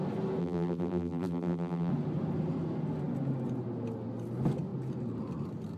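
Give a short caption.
Audi TT Mk2's 2.0 TFSI turbocharged four-cylinder engine pulling hard on a track lap.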